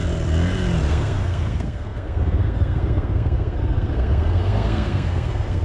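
Motorcycle engine running over rough off-road ground, its revs rising and falling a few times over a steady low rumble.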